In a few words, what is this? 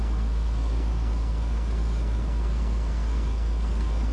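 jeep engine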